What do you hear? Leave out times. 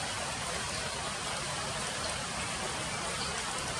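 Steady rain falling on foliage.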